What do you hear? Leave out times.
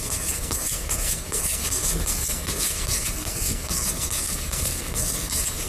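Star Wars CCG trading cards being leafed through one at a time by hands in disposable plastic gloves.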